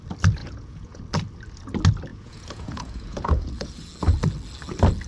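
Water slapping against the hull of a bass boat: irregular knocks about every half second over a low wash, with a faint high hiss in the second half.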